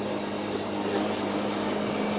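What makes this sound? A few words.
motorcycle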